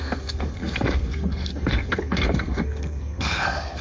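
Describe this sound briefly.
Irregular metal knocks and clunks from a MerCruiser Alpha sterndrive as it is worked by hand onto the transom.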